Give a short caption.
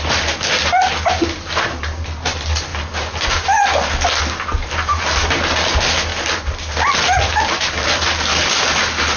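Cotton de Tulear puppies moving about on spread newspaper, the paper crackling and rustling under their paws, with several short whimpers and yelps, some sliding down in pitch.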